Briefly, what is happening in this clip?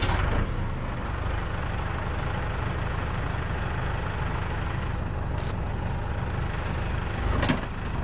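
Tractor engine running steadily.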